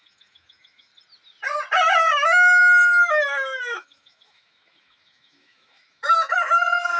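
Rooster crowing twice, each crow about two seconds long, the second ending on a long held note.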